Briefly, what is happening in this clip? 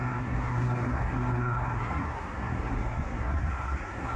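Low rumble of a heavy vehicle's engine.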